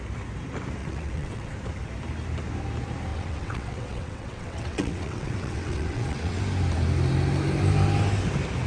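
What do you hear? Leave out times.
City street traffic as a steady low rumble.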